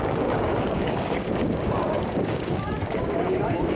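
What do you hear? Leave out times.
Many young people's voices chattering at once in a walking group, with footsteps scuffing and crunching on a dirt and gravel path.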